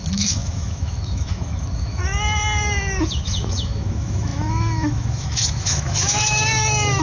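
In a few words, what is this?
cat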